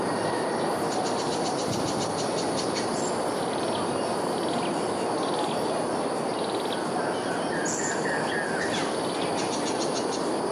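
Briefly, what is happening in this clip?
Morning outdoor ambience: a steady high-pitched insect drone over a continuous background hum.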